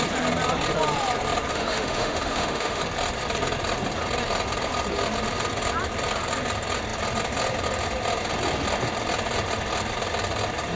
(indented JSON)
{
  "title": "vianden, castle, blacksmith",
  "date": "2011-08-09 21:18:00",
  "description": "A blacksmith working with traditional tools and an open fire, demonstrating traditional handcraft skills surrounded by Visitors.\nVianden, Schloss, Schmied\nEin Schmied arbeitet mit traditionellen Werkzeugen und einem offenen Feuer, er demonstriert traditionelle Handwerkskunst, umringt von Zuschauern.\nVianden, château, forgeron\nUn forgeron travaillant avec des outils traditionnels sur un feu ouvert, présentant l’art traditionnel de son métier aux visiteurs qui l’entourent.\nProject - Klangraum Our - topographic field recordings, sound objects and social ambiences",
  "latitude": "49.94",
  "longitude": "6.20",
  "timezone": "Europe/Luxembourg"
}